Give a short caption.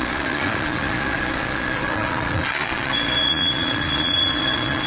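MgO board production-line machinery running steadily, a rail-like rumble of roller conveyors and rack handling gear.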